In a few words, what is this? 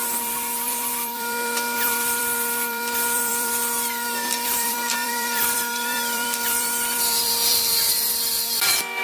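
angle grinder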